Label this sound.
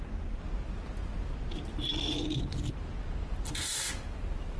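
aerosol spray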